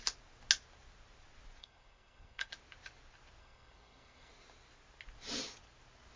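Sharp plastic-and-metal clicks of a Streamlight TRL-3 weapon light being clipped onto a Glock 17's accessory rail. A couple of clicks come near the start, with a few lighter ticks a little before the middle. A brief soft rush of noise comes near the end.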